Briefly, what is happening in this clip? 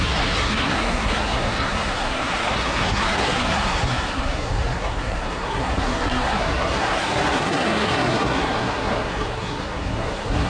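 Sea waves breaking and washing onto a beach.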